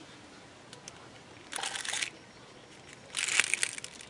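Aluminium foil crinkling in two short bursts about a second and a half apart as a foil-lined tray is handled.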